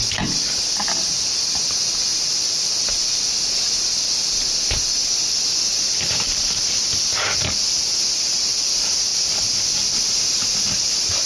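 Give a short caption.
Kitchen knife filleting a frigate mackerel on a plastic cutting board.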